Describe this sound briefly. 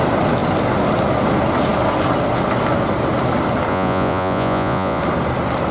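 Diesel engine of a Scania rigid truck running as the truck drives slowly past and away, the sound fading a little as it goes.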